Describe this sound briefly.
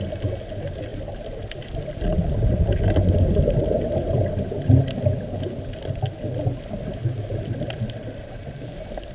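Scuba diver's breathing heard underwater through a camera housing.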